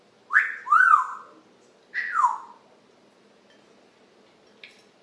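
African grey parrot whistling: a whistle that rises and then arches up and down about half a second in, followed by a second whistle that slides down in pitch.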